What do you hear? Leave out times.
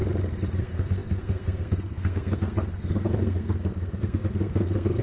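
Motorcycle engine running steadily while being ridden.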